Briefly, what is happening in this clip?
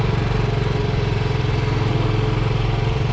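Motorcycle engine running steadily while the bike cruises along a paved road, with wind and road noise.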